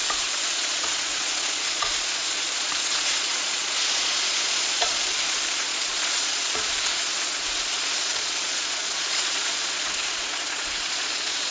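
Seasoned alligator pieces sizzling steadily in hot avocado oil in a cast-iron skillet, with a few sharp clicks of metal tongs against the pan as the pieces are turned, the loudest about one and a half and four and a half seconds in.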